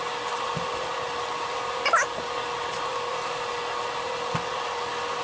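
A small motor running steadily, giving a constant hum and whine. A brief high squeak cuts in about one and a half seconds in.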